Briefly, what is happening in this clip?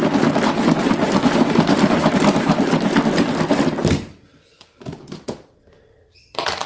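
Lidded plastic tub of chopped vegetables, corn kernels and sprouts being shaken to mix it.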